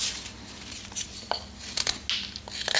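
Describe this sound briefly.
Carving knife taking a few short, quiet slicing cuts into a basswood block, heard as scattered crisp ticks with pauses between them.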